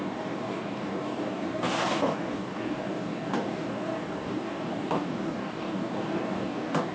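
Dull knocks on a wooden bench as a rolled log of dough is cut into pieces and handled, three short knocks spaced a second and a half to two seconds apart with a brief scrape about two seconds in. A steady machine hum runs underneath.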